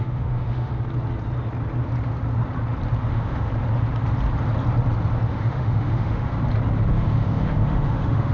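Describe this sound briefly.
Mercury outboard motor idling and pushing a center-console bay boat along at low speed, a steady low hum that sounds good.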